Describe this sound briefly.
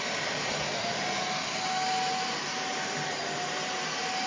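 Handheld electric paint sprayer spraying wood finish.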